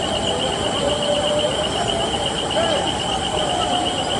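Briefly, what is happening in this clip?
Steady high-pitched insect trill with a fine pulse, running throughout, with faint short chirping calls underneath.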